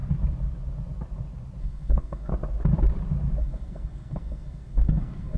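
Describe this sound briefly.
Aerial firework shells bursting at a distance.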